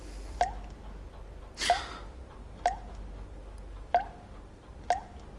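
Short, sharp drip-like sounds repeating about once a second. About two seconds in there is a brief rustle-like hiss, and near the end a quick run of several comes close together.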